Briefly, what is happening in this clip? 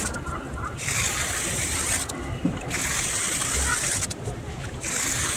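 A pronged comb tool scraping horizontal grooves through a wet rustic texture coat on a wall.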